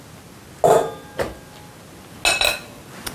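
A metal utensil clinking against glass and stainless steel mixing bowls as softened butter is scraped into a stand mixer bowl: two ringing clinks about a second and a half apart, with lighter taps between and after.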